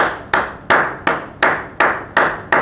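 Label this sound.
hand clapping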